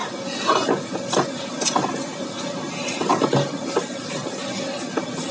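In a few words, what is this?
handling noise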